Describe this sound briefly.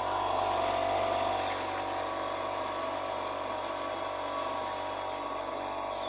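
Small boat's engine running steadily under way, a mechanical whine over a low hum. Near the three-quarter mark the low hum drops out and the whole sound eases.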